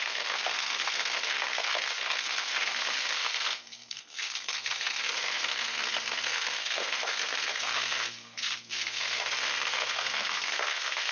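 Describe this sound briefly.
Water from an arching fountain jet splashing steadily down onto concrete paving, with a faint low hum underneath.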